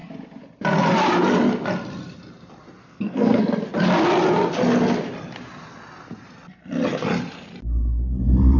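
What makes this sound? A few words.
leopard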